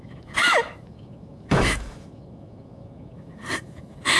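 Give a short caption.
A young woman crying: gasping, sniffling breaths in short separate bursts, one of them a brief whimper that falls in pitch.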